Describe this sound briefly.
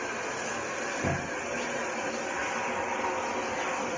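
Handheld shower head spraying water in a steady hiss over a dog's coat.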